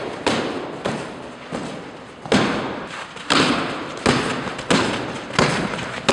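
Hands striking handheld foam blocking pads in a steady alternating rhythm: a dozen or so dull thumps, about one every two-thirds of a second.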